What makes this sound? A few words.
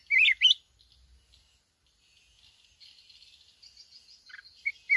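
bulbul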